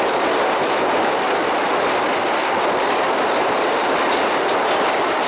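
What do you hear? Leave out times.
New York City subway train running through a tunnel, heard from inside the car: a steady loud rumble of wheels on rail with scattered clicks from wheels crossing rail joints.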